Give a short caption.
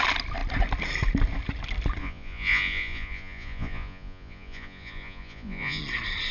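Water sloshing and bubbling around a GoPro held just under and at the water's surface.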